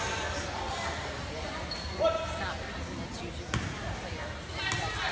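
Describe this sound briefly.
A basketball bouncing on a hardwood gym floor as a player readies free throws, a few separate knocks, over the indistinct chatter of spectators in the gym.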